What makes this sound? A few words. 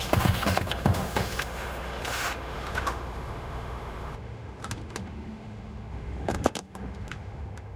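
crushing objects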